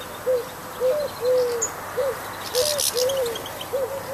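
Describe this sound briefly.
A pigeon cooing.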